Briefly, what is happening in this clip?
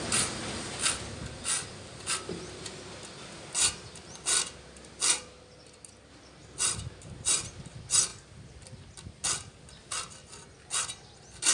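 A small hand file rasping across the teeth of a handsaw held in a metal vise, sharpening the blade.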